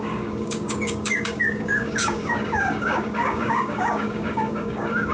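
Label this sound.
puppy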